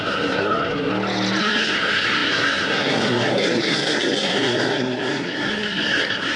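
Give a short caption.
A car's tires screeching as it spins donuts.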